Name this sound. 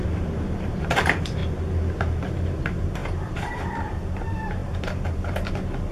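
scissors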